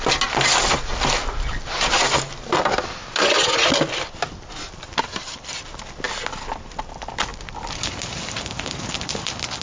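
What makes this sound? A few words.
campfire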